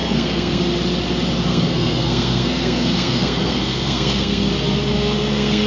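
Several front-wheel-drive dirt-track race cars running at speed around the oval together, their engines making a steady mixed drone. One engine's note creeps up slightly near the end.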